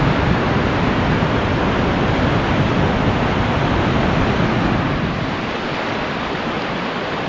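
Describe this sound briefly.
Whitewater rapids rushing around an inflatable kayak.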